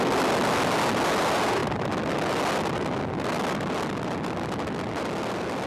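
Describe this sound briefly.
Freefall wind rushing over a helmet camera's microphone.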